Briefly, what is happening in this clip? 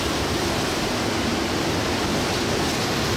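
Hurricane-force wind and heavy sideways rain: a dense, steady rushing noise with wind buffeting the microphone.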